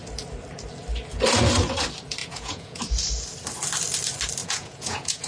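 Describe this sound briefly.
Kitchen utensils clicking and knocking against cookware.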